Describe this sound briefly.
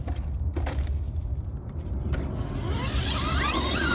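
Brushless electric motor of a 1/10-scale Traxxas Slash 2WD RC monster truck whining up and down in pitch in repeated bursts as it is throttled over loose shell-gravel dirt, with a few short knocks between bursts.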